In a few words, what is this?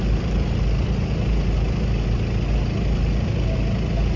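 car engine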